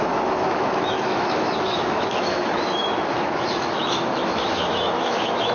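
Small birds chirping many times over a steady rushing noise that fills the background.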